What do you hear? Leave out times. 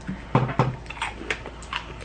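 Foil wrapper of a small chocolate gelt coin crinkling as it is peeled off by hand, in scattered light crackles.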